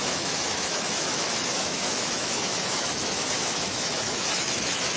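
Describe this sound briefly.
Steady rushing of a waterfall: an even, unbroken wash of falling water.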